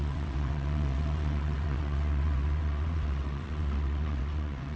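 Diesel multiple unit's engine running with a steady low drone, easing slightly near the end.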